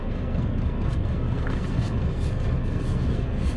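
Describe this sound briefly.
A vehicle's engine and road noise heard from inside the cab.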